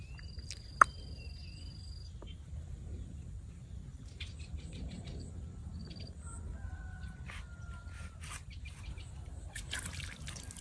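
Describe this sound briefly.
Outdoor ambience.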